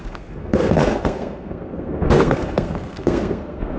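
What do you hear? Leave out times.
Fireworks going off at night: many sharp bangs and pops in irregular succession, sometimes several close together, each with a short echoing tail.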